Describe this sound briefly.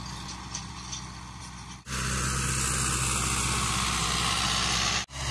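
Ursus farm tractor diesel engines running steadily under load at high revs while pulling cultivation implements through the soil. The sound breaks off abruptly several times, and the engine note shifts a little after each break.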